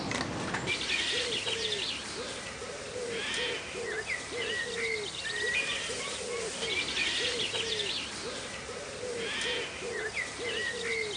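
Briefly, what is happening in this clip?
Birds calling: runs of short, low, falling notes with higher chirps above them.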